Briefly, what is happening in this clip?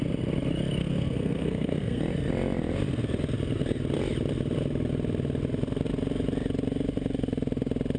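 The rider's own dirt bike engine heard close up, running steadily under way along a trail.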